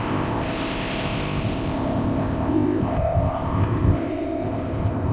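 A car driving past with its engine running, the rush of its passing loudest about a second in, then fading.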